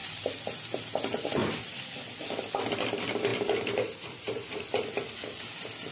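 Wooden spatula scraping and stirring chopped onion, tomato and green chillies around a hammered aluminium kadai, in irregular strokes over a steady frying sizzle.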